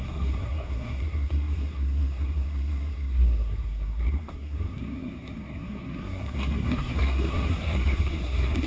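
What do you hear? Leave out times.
Off-road 4x4's engine running under load at low revs as it crawls up a steep dirt slope, its pitch rising and falling with the throttle over a heavy low rumble.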